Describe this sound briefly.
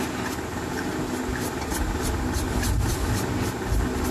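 A small brush scrubbing and scraping dirt off the finned housing of an old electric motor, a run of short scratchy strokes with a few light knocks.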